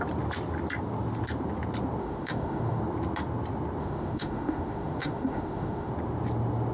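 About ten short, sharp clicks, irregularly spaced roughly half a second to a second apart, over a faint low hum.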